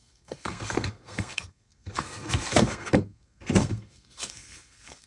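A cloth dust bag being handled and opened, giving several short rustling bursts with a few dull thumps as the bag inside shifts; the loudest come about two and a half and three and a half seconds in.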